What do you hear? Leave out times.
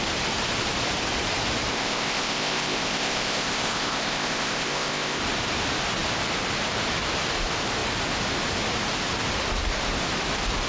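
Steady rushing of creek water, an even hiss that does not change.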